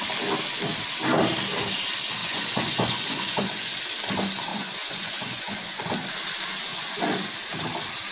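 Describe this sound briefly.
Meat sizzling as it browns in a clay tagine, stirred with a wooden spoon: a steady frying hiss with soft scrapes and knocks.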